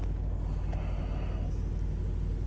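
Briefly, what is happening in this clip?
Semi truck's diesel engine idling, a steady low rumble.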